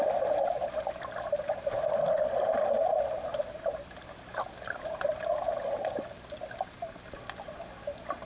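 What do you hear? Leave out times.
Underwater sound picked up by a camera held below the surface.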